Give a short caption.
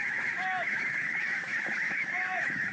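A huge flock of domestic geese honking all at once: a steady, unbroken mass of overlapping calls with no pauses.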